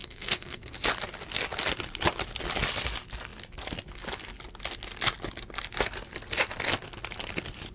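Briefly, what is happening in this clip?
Foil trading-card pack wrappers being torn open and crinkled by hand, an irregular crackling and rustling that keeps going throughout.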